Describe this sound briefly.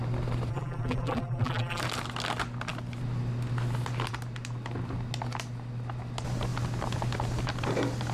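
Food-stall cooking sounds: scattered clicks, crackles and rustling over a steady low electrical hum.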